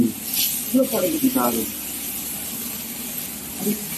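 A woman speaks in two short phrases in the first two seconds, with a brief hiss about half a second in. A steady low hiss runs underneath and carries on alone for the last two seconds.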